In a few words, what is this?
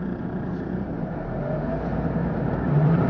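truck engine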